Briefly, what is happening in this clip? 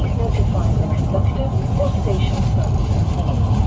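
Steady low running rumble of an E5 series Shinkansen, heard inside the passenger cabin, with indistinct voices in the background.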